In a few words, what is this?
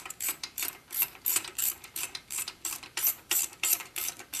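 ratchet wrench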